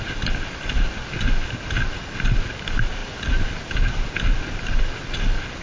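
Footsteps of a hiker walking with trekking poles on a dirt forest track: a steady rhythm of about two footfalls a second, with the pole tips clicking on the ground.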